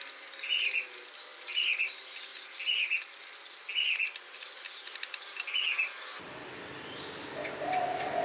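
A small bird chirping evenly, about once a second, over faint clicks from a machete scraping a bamboo cane; after a cut, a dove cooing once near the end.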